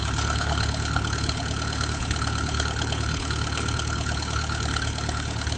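International Harvester 350 Utility tractor's gasoline four-cylinder engine idling steadily, its note shifting slightly near the end.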